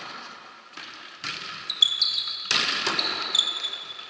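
Volleyball being struck several times during a rally, the hits echoing in a sports hall. Short high squeaks, most likely shoes on the court floor, come in the second half.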